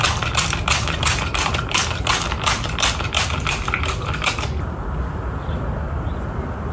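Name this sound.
spray bottle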